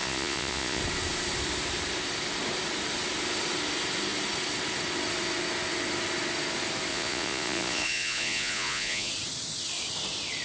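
Hydraulic CNC press brake running: a steady machine hum over a broad hiss, the hum dropping out about seven and a half seconds in.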